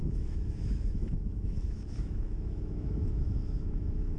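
Strong wind buffeting the microphone on a small boat at sea, a loud steady rumble, with a fishing boat's engine running underneath.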